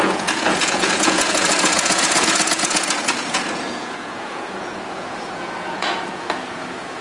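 Sewing machine stitching a seam in fabric, a fast steady run of needle strokes that stops about three seconds in. A sharp click comes near the end.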